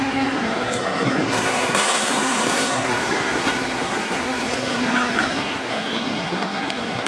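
Ikarus 280T articulated trolleybus standing at a stop with its electrical equipment running, giving a steady low hum over street noise.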